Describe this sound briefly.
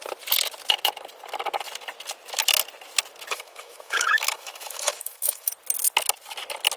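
Sped-up workshop handling sounds as pine window-frame bars are fitted together: scattered light clicks, taps and wooden knocks.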